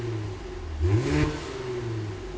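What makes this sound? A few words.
car exhaust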